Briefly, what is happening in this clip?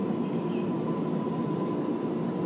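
An R188 subway train running through a tunnel station, heard from the front car as a steady low rumble.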